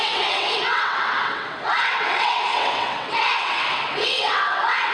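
A children's choir reciting loudly in unison in choral speaking, delivered in short forceful phrases with a new phrase starting every second or two.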